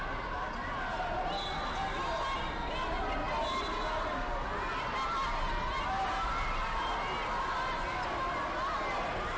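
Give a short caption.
Sports-hall din from a wrestling tournament: many overlapping voices of coaches and spectators talking and shouting, with occasional thuds and short high-pitched tones now and then.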